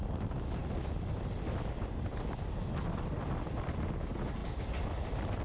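MEMU electric passenger train running at speed, heard from an open window: a steady rumble of wheels on the rails with scattered clattering, and wind buffeting the microphone.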